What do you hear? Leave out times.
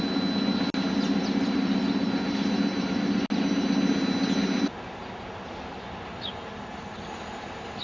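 2M62U diesel locomotive passing close by, its two-stroke diesel engine giving a loud steady drone with a faint high whine on top.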